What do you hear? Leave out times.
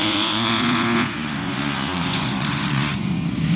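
Dirt bike engines revving on a motocross track, the pitch rising and falling again and again as riders open and close the throttle. The sound jumps abruptly a couple of times.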